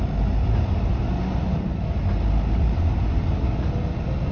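Diesel semi truck's engine and road rumble heard from inside the cab as the truck drives: a steady low rumble with faint light ticks over it.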